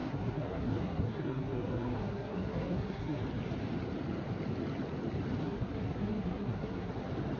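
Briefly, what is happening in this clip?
Tugboat under way: a steady low rumble of its engine mixed with the churning of the propeller wash behind the stern, with wind on the microphone.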